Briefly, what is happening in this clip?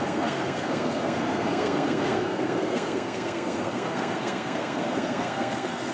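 MBTA commuter train passing close by.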